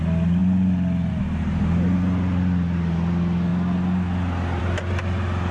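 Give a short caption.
Lamborghini Aventador's V12 engine running at low revs while the car creeps along.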